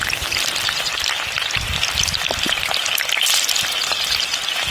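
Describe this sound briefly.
Potato-starch-coated loaches frying in a wide pan of hot oil.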